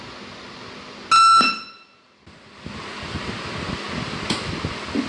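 A single short, loud, high-pitched tone from the PA speakers of an Ahuja SSB-45M amplifier as a microphone is plugged into its input. The tone lasts about a third of a second and then cuts off. After a moment of near quiet, the hiss of the system comes back, with one sharp click a few seconds later.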